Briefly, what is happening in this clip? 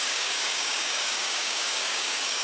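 Rolls-Royce Marine Spey gas turbine running steadily on a test stand, a loud even roar of rushing air.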